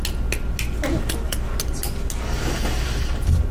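A quick series of light, sharp clicks, about three or four a second, followed by a soft rustle and a single low thump near the end.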